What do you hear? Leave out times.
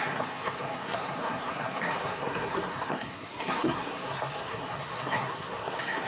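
Tap water running from a kitchen faucet into a plastic bucket, with a low steady hum and scattered knocks and clinks.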